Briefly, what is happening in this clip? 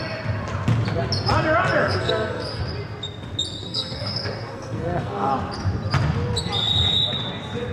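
Basketball game sounds in a large gym: a ball bouncing on the hardwood floor, with knocks and short squeaks from play and the voices of players and spectators echoing in the hall.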